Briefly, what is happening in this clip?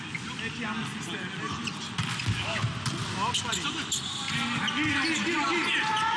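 Volleyball rally.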